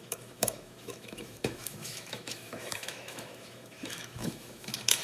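Small plastic Lego pieces clicking and clattering as they are handled and pressed into place, a few sharp ticks spread unevenly through.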